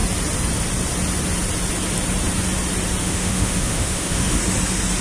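Steady hiss-like background noise with a faint low hum, no distinct events.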